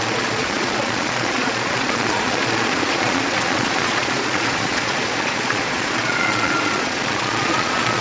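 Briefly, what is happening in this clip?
Heavy rain falling steadily on trees, banana leaves and vegetation: a dense, even hiss of rain with no let-up.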